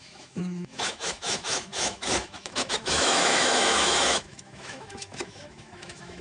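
Short wooden scrapes and knocks for about two seconds, then a Bosch cordless drill with a large flat-bottomed bit boring into plywood as a steady rasping noise for about a second and a half, deepening a chair-leg hole.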